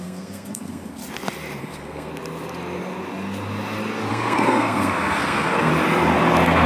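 A motor vehicle engine running nearby, a steady low hum with a rushing noise that grows steadily louder, and a few light clicks in the first second or so.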